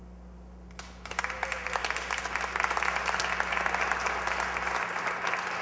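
A quiet moment with a faint steady hum, then an audience breaks into applause about a second in.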